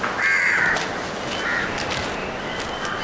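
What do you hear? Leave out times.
A crow cawing.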